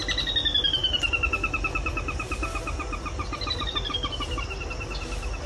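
Recorded sora call played back through a portable speaker: a whinny of rapid notes falling in pitch, heard twice, the second starting a little past halfway.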